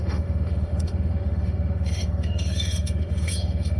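A vehicle engine idling steadily, with a few light metallic clinks about two to three and a half seconds in.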